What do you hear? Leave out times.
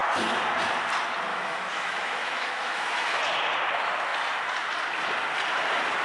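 Ice hockey play: skate blades scraping and carving the ice, with repeated knocks of sticks on the puck and occasional thuds against the boards.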